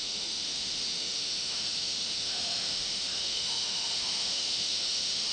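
Steady, high-pitched drone of an insect chorus in tropical woodland, unbroken throughout.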